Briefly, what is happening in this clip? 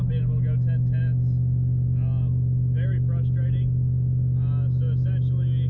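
Steady drone of an S197 Saleen Mustang GT's V8 holding an even pitch at a constant cruise, heard from inside the cabin.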